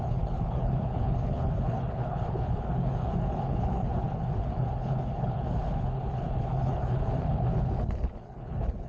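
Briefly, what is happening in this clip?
Steady wind rush on the microphone of a moving bicycle during a road ride.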